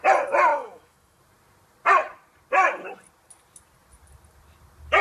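Siberian husky barking in short, sharp barks: a quick pair at the start, two single barks a little after two and near three seconds, and another near the end.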